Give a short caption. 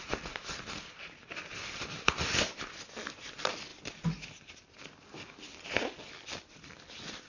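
Black disposable gloves being pulled on and worked down over the fingers: a continual rubbery crinkling and rustling with many sharp crackles.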